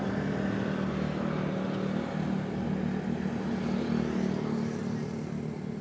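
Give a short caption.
Road traffic.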